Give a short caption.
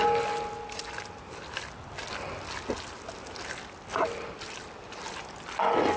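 Wooden spoon stirring ground-beef chili in a cast iron Dutch oven.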